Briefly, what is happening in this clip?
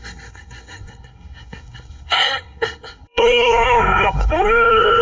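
Soft breathy sounds and a few faint clicks.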